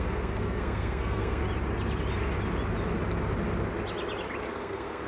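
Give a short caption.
Honeybees buzzing in a steady hum on a comb frame lifted from the hive.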